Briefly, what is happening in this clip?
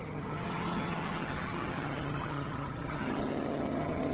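2022 Yamaha YZ450F's four-stroke single-cylinder engine revving up and falling back over and over as the throttle is worked along a dirt trail. Short knocks and clatter from the bike come through as it runs over rough ground.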